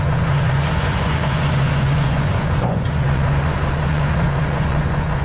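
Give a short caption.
1994 Mack CH613 dump truck's six-cylinder diesel engine idling steadily.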